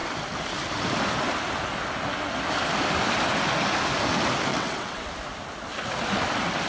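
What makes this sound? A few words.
ocean waves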